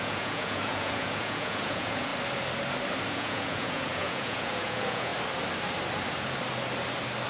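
Steady rushing of water cascading down a fountain's steps, with a faint low hum underneath that shifts in pitch now and then.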